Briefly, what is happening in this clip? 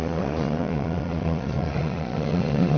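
Running sound of a Sotetsu 8000 series electric train from on board: a steady rumble of wheels and traction motors on the rails.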